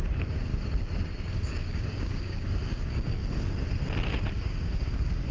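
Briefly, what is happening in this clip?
Honda CB500X parallel-twin engine running steadily at road speed, with wind rushing over the bike-mounted action camera's microphone.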